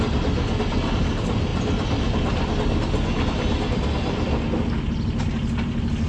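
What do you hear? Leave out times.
Sailboat's inboard diesel engine running steadily at low revs under motor, a low rumble heard from the cockpit.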